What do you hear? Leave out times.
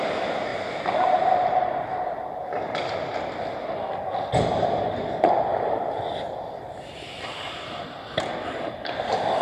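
Ice hockey skates scraping and carving on rink ice, with sharp clacks of sticks and puck a few times.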